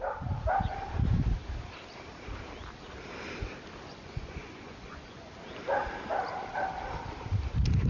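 A dog giving short pitched calls in two bouts, near the start and again around six to seven seconds in. A low rumble on the microphone about a second in is the loudest sound.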